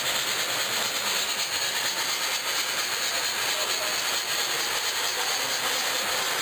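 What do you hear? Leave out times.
O scale model trains running on the layout's track: a steady, even running noise with a hiss, over the background chatter of a crowd.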